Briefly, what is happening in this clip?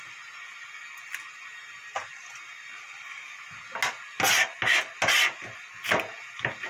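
Chef's knife chopping green onion on a plastic cutting board: scattered knocks and taps.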